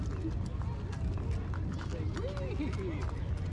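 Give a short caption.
Ponies walking round a pony-ride ring, their hooves clip-clopping on the dirt, under scattered background voices and a steady low rumble.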